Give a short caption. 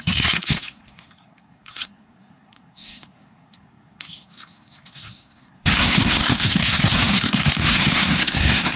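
Cardboard box and plastic parts bags of a small LEGO set being opened by hand: short bouts of rustling and tearing with quiet gaps between.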